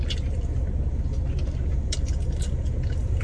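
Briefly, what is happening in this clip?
Someone chewing a birria taco, with small irregular mouth clicks, over a steady low rumble.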